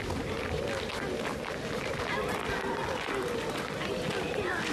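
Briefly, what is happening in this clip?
Footsteps crunching on a gravel path at walking pace, with indistinct voices of people talking in the background.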